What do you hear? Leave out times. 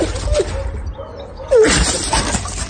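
A small dog snarling and yapping at a larger dog in about four harsh, short bursts, guarding its prize.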